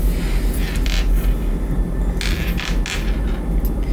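Tarot cards handled on a tabletop: a handful of light, sharp taps and slaps as cards are picked up and laid down, with faint rustling of card stock between them.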